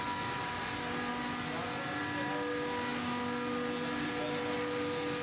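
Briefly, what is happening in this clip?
Chiller plant machinery running: a steady, loud drone with several steady whining tones in it.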